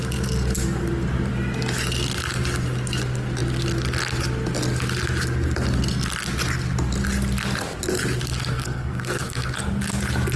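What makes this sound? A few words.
slime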